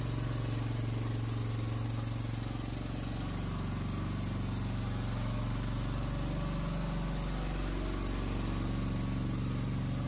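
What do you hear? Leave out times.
Slanetrac HT1000 tracked mini dumper's engine running steadily as the machine drives along, its pitch dipping and recovering a few times as the load changes.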